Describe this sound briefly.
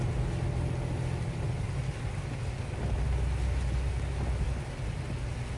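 Severe thunderstorm heard from inside a car: heavy rain beating on the windshield and roof over a deep rumble.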